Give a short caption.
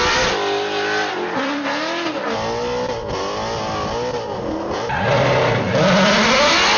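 Supercharged Ford 5.0 Aluminator V8 in a Formula Drift Mustang revving hard while drifting, its pitch sweeping up and down again and again, with tyres squealing.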